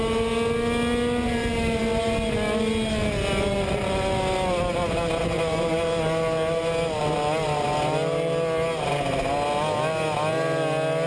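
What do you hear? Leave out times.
Yamaha 100cc two-stroke kart engine running at racing speed, heard from on board the kart.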